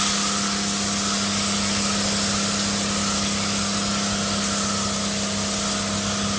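A 48-volt high-pressure washer pump runs steadily while its spray gun shoots cold water. It makes a continuous hiss of spray over the pump's steady electric hum.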